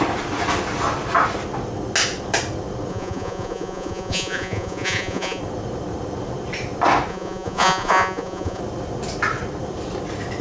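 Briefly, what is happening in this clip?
Kitchen clatter: dishes, pans and utensils clinking and knocking, about fifteen separate sharp knocks at irregular intervals over a steady low hiss.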